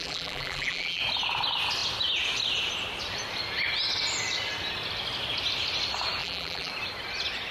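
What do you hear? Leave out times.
Wild songbirds singing and chirping, many short calls overlapping.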